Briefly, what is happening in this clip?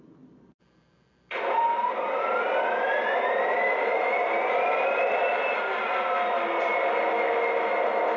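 Model diesel locomotive's onboard sound system (MTH RailKing O-gauge SD45) playing a diesel engine start-up.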